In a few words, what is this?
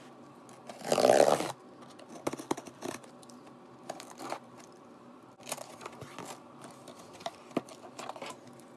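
package unboxing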